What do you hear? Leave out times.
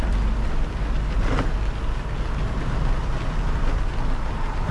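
Car driving on a rain-wet expressway.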